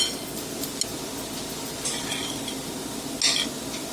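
A metal fork clinks against a ceramic bowl three times: once at the start, again about a second in, and loudest near the end. Each clink is short and sharp, with a brief ring.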